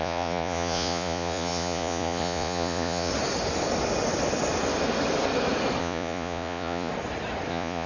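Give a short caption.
A Class 317 electric multiple unit heard from inside the carriage, running with a steady rumble of wheels on rail.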